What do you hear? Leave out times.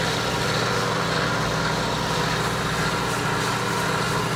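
Steady mechanical hum, like a motor running, holding several tones with no change in pitch.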